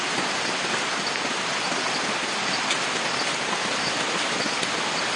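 Steady outdoor forest ambience: an even, faint hiss with a few scattered light ticks.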